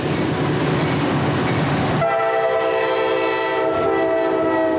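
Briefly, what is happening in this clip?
Horn of a Norfolk Southern GE AC44C6M diesel locomotive.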